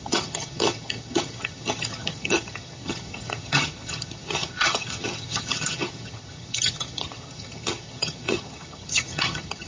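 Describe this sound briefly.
Close-up crunching and chewing of cheese-and-salsa-loaded tortilla chips, quiet and irregular.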